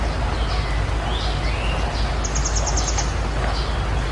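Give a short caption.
Songbird calling over a steady rush of water.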